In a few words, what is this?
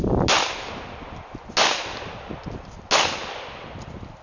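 gun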